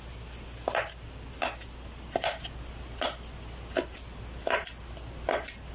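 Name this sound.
pop-it toy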